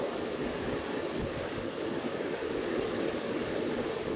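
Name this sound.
hot-air blower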